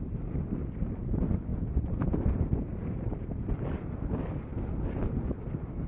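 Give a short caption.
Wind buffeting the camera microphone in gusts, with footsteps crunching on a stony dirt track.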